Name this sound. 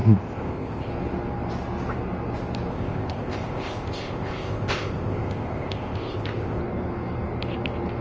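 hum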